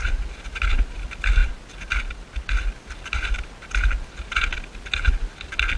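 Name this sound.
footsteps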